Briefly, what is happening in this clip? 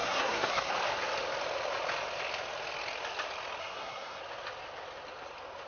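A Class 31 diesel locomotive, an English Electric-engined machine, hauls a rake of coaches past with its engine running. The wheels click over the rail joints.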